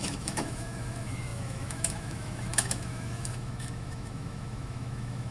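Bose in-dash six-CD changer mechanism clicking several times, with a faint wavering whir in the middle as it moves between disc slots, over a steady low hum.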